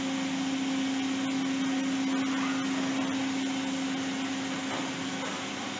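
Makino A77 horizontal machining center's spindle running at 6,000 RPM, a steady whine holding one even pitch over the machine's background hum.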